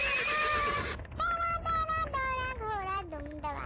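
Horse whinnying: a rough, quavering high call in the first second, then a longer call that falls in pitch.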